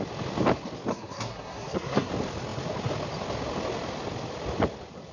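A passenger train running along the track, heard from inside a coach at an open window: a steady rumble of wheels on rail with irregular clicks and knocks from the running gear.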